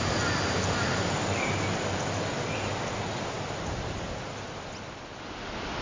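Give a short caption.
Night forest ambience: a steady high-pitched insect drone over a soft wind-like hiss.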